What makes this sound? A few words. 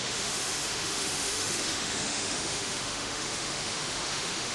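hiss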